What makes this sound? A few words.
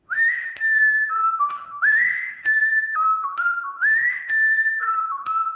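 whistling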